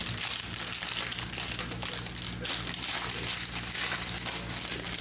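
Silver foil wrapper of a baseball card pack being torn open and crumpled by hand: continuous crinkling and crackling.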